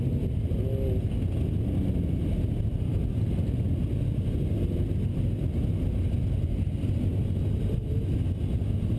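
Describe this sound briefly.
Many motorcycle engines idling and pulling away slowly at low revs, a steady deep rumble.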